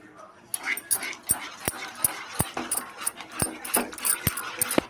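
Wooden spatula knocking and scraping against a non-stick kadhai while stirring a thick milk and ground-sabudana mixture: irregular knocks, two or three a second, with a wet scraping sound between them.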